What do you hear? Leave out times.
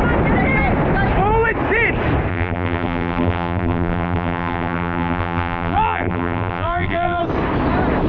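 Breaking surf and whitewash rushing around a surf boat, with wind buffeting the microphone.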